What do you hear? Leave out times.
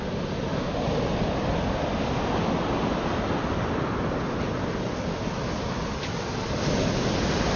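Mediterranean surf washing onto a sandy beach, swelling and easing, with wind rumbling on the microphone.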